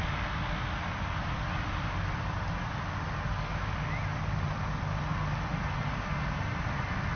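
Soft hoofbeats of a gaited horse moving at a smooth gait over grass, under a steady low rumble.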